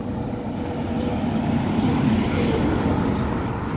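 A car driving past at street speed: a low engine and tyre rumble that builds to its loudest about halfway through, then fades as the car goes by.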